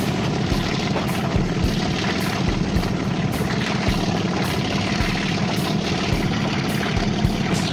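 Passenger train under way, heard from an open carriage window: a steady rumble from the diesel locomotive working hard and the wheels on the track, mixed with rushing wind, with scattered short knocks.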